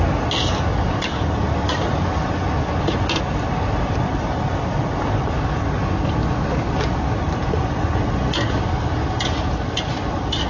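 Utensils and dishes clinking in short, sharp, irregular strikes over a steady background noise at a food buffet.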